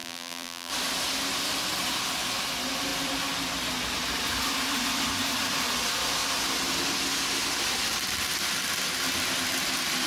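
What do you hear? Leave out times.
N gauge model trains running on the layout's track: a steady whirr of small locomotive motors and metal wheels on rail.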